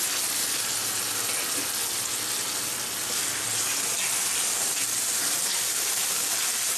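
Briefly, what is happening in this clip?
Chopped tomatoes sizzling in hot oil in a metal kadai, stirred with a slotted metal spatula that scrapes and clicks against the pan, with a few sharper knocks of the spatula.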